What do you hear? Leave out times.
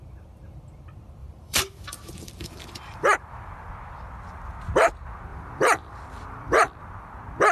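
A coyote caught in a foothold trap barking at the trapper.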